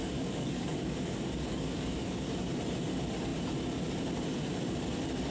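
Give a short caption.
Steady low cabin roar of an airliner in flight, jet engine and airflow noise heard from a window seat.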